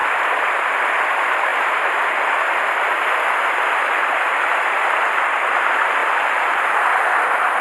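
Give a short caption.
Mountain stream rushing over granite boulders and small riffles, a steady even water noise.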